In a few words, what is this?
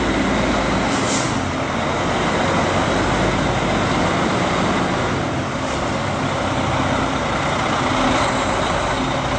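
fire truck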